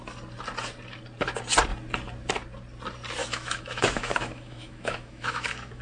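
Small cardboard boxes being handled and set down onto a towel: scattered light knocks, taps and rustles at irregular moments.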